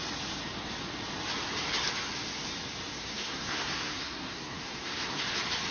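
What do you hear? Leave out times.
Sidel SBO 10 rotary stretch blow moulding machine running in production, forming PET bottles: a loud, steady machine noise dominated by a high hiss.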